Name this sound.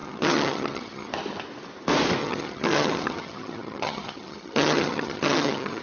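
firework cake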